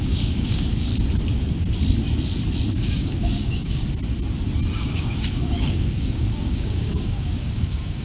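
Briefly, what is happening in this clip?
Steady high-pitched trilling of a cricket or insect chorus, with a low rumble underneath and a few scattered faint short calls.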